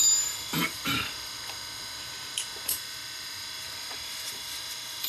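A tool grinder's wheel grinding the tooth of an annular cutter: a high-pitched, metallic ringing screech that dies away just after the start and starts again about five seconds in. Two light clicks come about halfway through.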